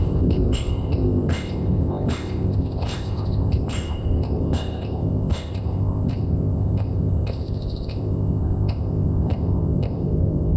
Chipping stone and Woodpecker
The short sharp call of a woodpecker (greater spotted?) sounds well with the stone chipping.
Berlin, Germany, 13 November 2011, ~15:00